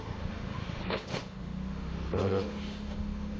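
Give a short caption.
Motor scooter engine running at a steady speed while riding, with wind noise on the microphone. A few short knocks come through.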